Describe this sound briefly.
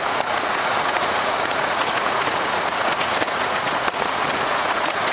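Stearman biplane in flight, heard from the open cockpit: a loud, steady rush of wind mixed with the radial engine's drone, with no let-up.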